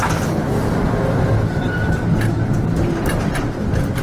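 Tram running over a track junction, heard from the driver's cab: a steady low rumble of wheels on rail with several sharp clacks as the wheels cross the points and crossings.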